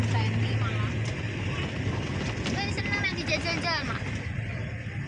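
Steady low drone of a car's engine and road noise heard from inside the moving car's cabin, with voices talking over it in the middle and near the end.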